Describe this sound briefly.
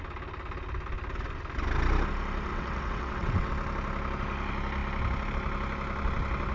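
Diesel tractor engines working under load as a John Deere 5210 tows a New Holland 7500, stuck in mud with a disc harrow attached.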